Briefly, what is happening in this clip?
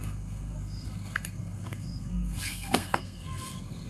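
Macrame cord being handled and knotted by hand.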